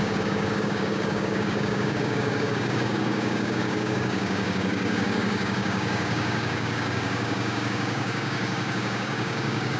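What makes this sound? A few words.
motorcycle engine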